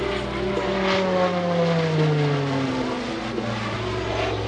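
Short Tucano's turboprop engine and propeller on a close pass, their pitch dropping as the aircraft goes by, loudest a little after two seconds in.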